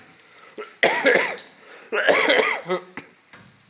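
A person coughing: two loud coughing bouts, the first about a second in and the second a second later.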